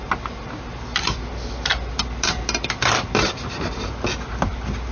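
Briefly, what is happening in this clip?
Irregular light clicks and scrapes of the small plastic and metal parts in a CCR-82 cassette recorder's tape mechanism as a rubber belt is worked around its pulleys by hand.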